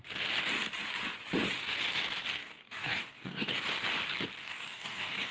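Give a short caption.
Plastic bag and paper packets crinkling and rustling as they are handled, with small clicks and taps.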